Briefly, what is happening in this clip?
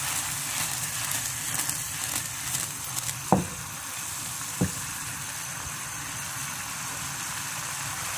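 Potato curry sizzling and bubbling in a pan on a gas burner: a steady hiss, broken by eight or so sharp pops.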